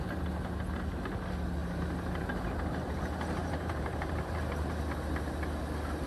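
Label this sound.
diesel engine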